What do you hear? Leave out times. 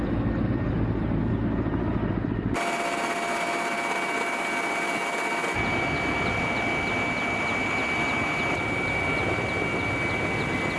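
Ka-52 attack helicopter flying: coaxial rotors and twin turboshaft engines running, with a steady high turbine whine in the later parts.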